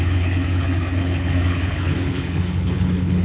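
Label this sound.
engine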